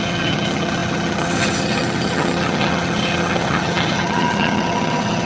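Massey Ferguson subcompact tractor's engine running at a steady speed while it works its backhoe.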